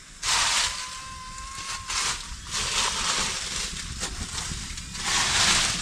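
Dry leaves rustling and crunching in several bursts as they are handled.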